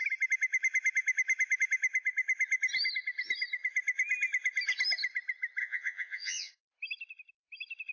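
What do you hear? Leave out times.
Lure-call recording of curlews (gajahan) played loud and looped.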